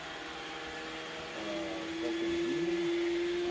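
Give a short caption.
iRobot Roomba 960 robot vacuum running.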